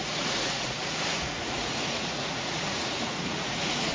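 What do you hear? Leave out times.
Steady rush of churning water from a cruise ship's thrusters pushing the ship in against the pier while docking, with wind buffeting the microphone.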